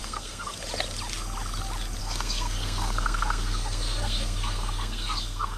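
Ostrich chicks peeping: many short, high chirps from several at once, irregular and overlapping, over a steady low hum.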